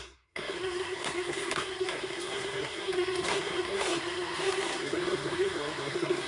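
Two clicks as the De'Longhi electric kettle's lid is shut and it is switched on, then the kettle heating water with a steady rushing hum. Small crinkles and rips of an instant noodle cup's lid and seasoning packets sound over it. The hum cuts off abruptly near the end.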